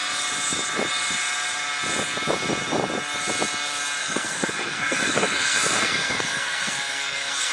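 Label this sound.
power tool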